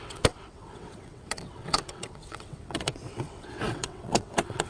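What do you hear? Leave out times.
Irregular clicks and light knocks of a composite beehive lid being fitted and pressed down on the stacked hive boxes.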